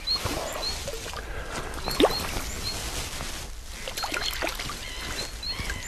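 A hooked perch splashing at the surface as it is reeled in to the bank on a spinning rod, with short high chirps repeating through it.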